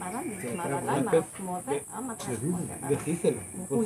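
Indistinct talking from several people in a group, over a steady high-pitched hiss of insects in the trees.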